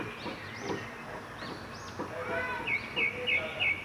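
Small birds chirping in the background, with a run of four quick repeated notes about three seconds in.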